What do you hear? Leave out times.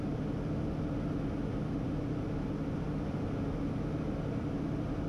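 Steady cockpit noise of a Hawker 800XP business jet on final approach: a constant rush of air with a low, even hum from its TFE731 turbofan engines.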